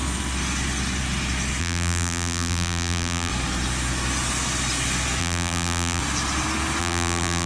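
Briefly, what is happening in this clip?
Diesel farm tractor engine running steadily as it pulls a small round baler, getting gradually louder as it comes closer.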